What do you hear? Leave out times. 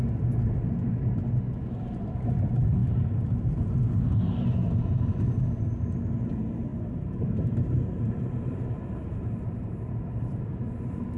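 A car driving along: a steady low rumble of road and engine noise, with a few faint clicks.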